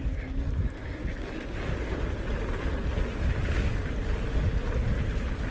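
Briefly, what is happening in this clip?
Wind buffeting an action camera's microphone over a steady rumble of tyres rolling on a dirt trail as a mountain bike descends at speed, the rush easing briefly a few times.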